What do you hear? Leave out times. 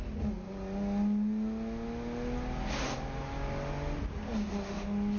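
BMW 328i E36's 2.8-litre inline-six pulling away under acceleration, heard from inside the cabin.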